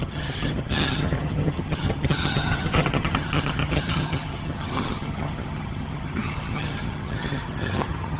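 Wind buffeting the microphone, an uneven low rumble, with a short run of light clicks about two and a half seconds in.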